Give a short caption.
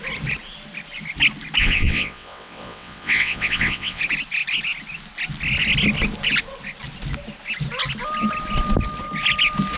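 A flock of crested finchbills calling.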